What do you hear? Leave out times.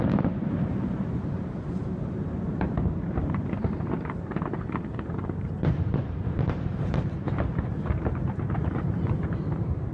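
Aerial fireworks shells bursting in an irregular, rapid succession of sharp bangs over a continuous low rumble.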